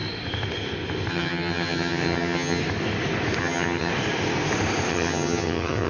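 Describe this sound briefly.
R142A subway train heard from inside the car, running at speed past a station and into the tunnel.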